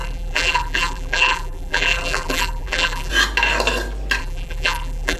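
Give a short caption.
A steel spoon stirring in an aluminium pressure cooker, clinking and tapping against the pot with a ringing metallic sound, as the tempering spices are stirred in hot ghee and oil.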